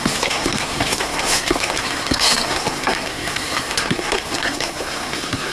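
Footsteps on loose rocky ground: irregular crunches, scrapes and knocks of stone underfoot, with a few sharper clicks.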